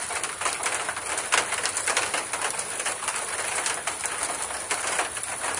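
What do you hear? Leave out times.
Rain falling steadily on a paved floor, a continuous hiss with many individual drops ticking through it, and a steady high-pitched tone behind it.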